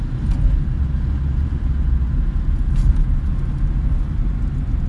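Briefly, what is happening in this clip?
Steady low rumble of a car's engine and tyres heard from inside the cabin while driving, with scattered faint clicks.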